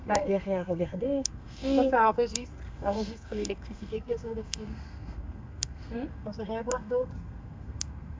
Electrical fence near a pedestrian way. A young child is astonished of my recording.
Ottignies-Louvain-la-Neuve, Belgium, 11 March 2016, ~20:00